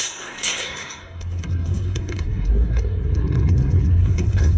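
Bunch of keys jangling and clinking against a metal gate latch for about a second. Then the low, steady rumble of a car heard from inside the cabin, growing louder as it drives.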